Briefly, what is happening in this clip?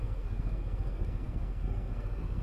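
Motorcycle engine and road noise while riding, a steady low rumble.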